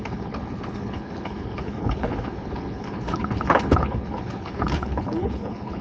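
Small boat's engine idling steadily while a crab pot is hauled up its rope to the side of the boat, with scattered knocks and water splashing and a louder clatter about four seconds in.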